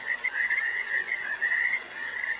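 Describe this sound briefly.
A dense, unbroken chorus of rapid, high-pitched trilling calls.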